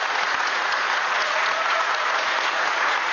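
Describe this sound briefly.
Audience applauding.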